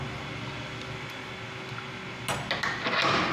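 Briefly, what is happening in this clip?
Steel barrel bolt on a wooden door being slid shut and a padlock fastened on it.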